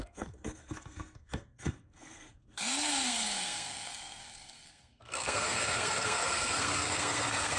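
Corded electric drill: about two and a half seconds in it is triggered briefly and winds down with a falling pitch, then it runs steadily as a spade bit bores a hole through the side of a galvanized steel bucket.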